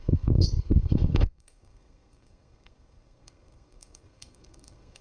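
Quick clattering knocks and rattles for about two seconds, with a short high chirp from a peach-faced lovebird about half a second in, then faint small clicks.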